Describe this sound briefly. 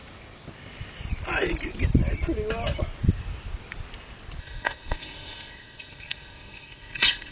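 Loose soil being shoveled in and pressed down by hand, soft irregular thuds and scrapes of dirt.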